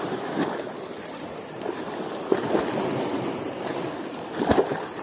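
Seawater lapping and splashing against shoreline rocks, a continuous restless wash, with a louder thump near the end.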